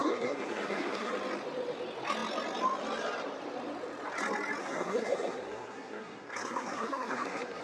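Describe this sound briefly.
Tractor diesel engine running hard under heavy load, straining to pull a heavily loaded trolley that is close to getting stuck.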